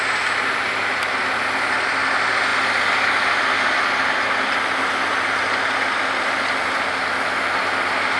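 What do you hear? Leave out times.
Caterpillar Challenger MT865C tracked tractor's six-cylinder C18 diesel running steadily under load while pulling a cultivator through the soil.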